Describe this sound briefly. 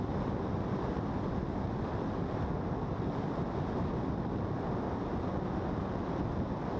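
Paramotor engine and propeller running steadily in flight, a constant drone under heavy wind noise on the microphone.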